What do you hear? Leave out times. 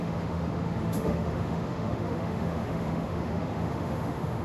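Steady low hum and rushing noise of a convenience store's refrigerated aisles, with a few faint clicks.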